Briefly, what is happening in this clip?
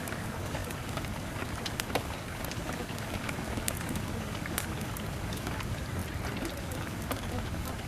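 Steady rain, an even hiss with many sharp drops pattering irregularly.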